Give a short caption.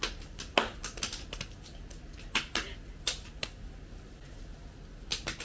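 Two people clapping their hands in quick, uneven runs of sharp claps, a playful back-and-forth with each trying to get the last clap.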